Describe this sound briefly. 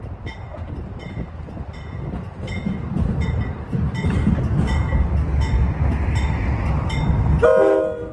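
Amtrak train horn sounding four blasts, three long and a last short one, over the rumble of a diesel train rolling through the yard.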